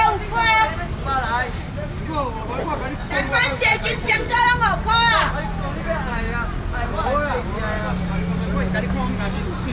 Ln., Xizang Rd., Wanhua Dist., Taipei City - The voices of vendors selling
in the traditional market, traffic sound, The voices of vendors selling
28 April 2017, 16:47